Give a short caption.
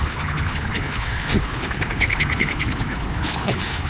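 Golden retriever puppies scampering and scuffling: a scatter of light clicks and rustles from paws and claws on brick paving and a blanket.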